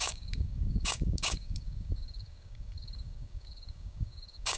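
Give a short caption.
Airsoft guns firing.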